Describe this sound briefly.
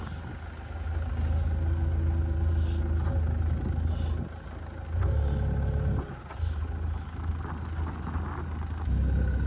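Forklift engine running, heard from inside the cab: a loud, steady low rumble that rises and falls as the truck is driven about, dipping briefly a few times.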